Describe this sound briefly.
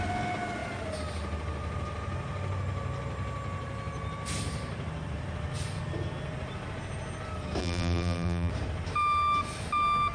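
Front-loader garbage truck with a Wayne body.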